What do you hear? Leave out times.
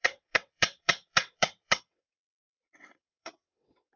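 Hammer tapping a thin rusty steel plate wrapped around a pipe on a wooden stump, curling it into a round sleeve to patch a car's broken exhaust flex pipe.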